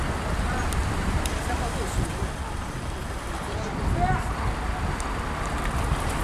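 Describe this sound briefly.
Outdoor road traffic: a steady wash of cars passing, with indistinct voices in the background.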